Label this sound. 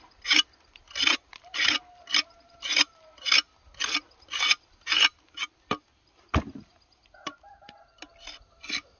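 knife scraping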